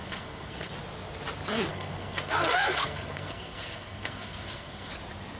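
Zipper on a bag being pulled open, with rustling as something is taken out; the loudest rasp comes about two and a half seconds in.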